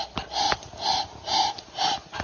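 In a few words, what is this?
duck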